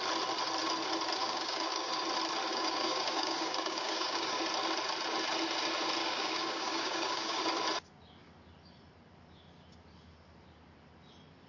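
Drill press running steadily, its bit boring a sight hole through Baltic birch plywood for a slingshot. It cuts off abruptly about seven and a half seconds in, leaving a much quieter background with faint high chirps.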